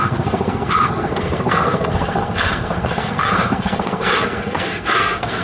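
A person breathing hard and rhythmically, with a hissing breath roughly every second, like a runner panting.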